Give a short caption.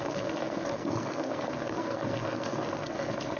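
Pot of water with plantain pieces at a steady rolling boil, bubbling evenly, the plantain nearly cooked.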